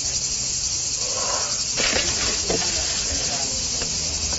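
Insects chirring in a steady high-pitched drone, with a few faint taps.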